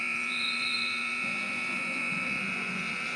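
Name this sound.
buzzer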